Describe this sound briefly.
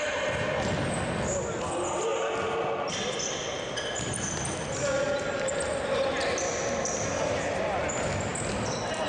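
Futsal ball being kicked and bouncing on the indoor court in a run of sharp knocks, mixed with players' and spectators' shouts, all echoing in a large sports hall.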